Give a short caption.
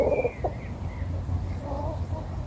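Chickens clucking and calling faintly, with short clucks and several drawn-out calls.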